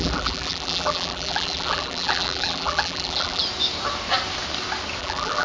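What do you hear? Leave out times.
Wild birds calling.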